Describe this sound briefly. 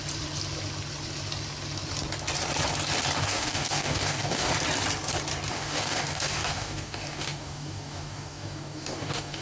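Plastic bag rustling and crinkling as handfuls of shredded cheese are taken out and scattered over pasta in a pot.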